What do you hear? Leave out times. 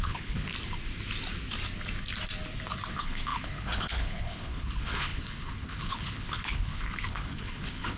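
Mukbang eating sounds from king fish curry and rice: chewing, with many short irregular clicks throughout, over a steady low hum.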